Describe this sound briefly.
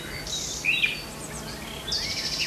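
Woodland birdsong.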